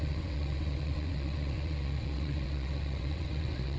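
Hitachi Zaxis 210 excavator's diesel engine running steadily with a low, even rumble.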